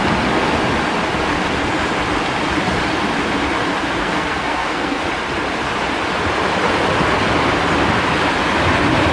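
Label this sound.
ocean waves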